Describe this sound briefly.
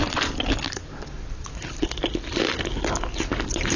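Close-miked crunching and chewing of crispy batter-fried tangsuyuk (sweet and sour pork), with irregular crackling bites.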